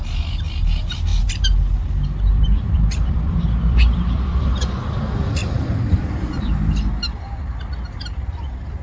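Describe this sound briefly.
Birds calling outdoors: many short, high chirps and clicks.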